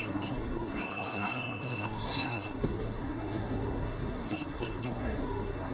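Multimeter continuity beeper sounding as test probes touch points on a power-supply board: a steady high beep in a few short blips, then one tone about a second long and a shorter one, then more short blips later on, over a steady low hum. Each beep marks a low-resistance path between the probes.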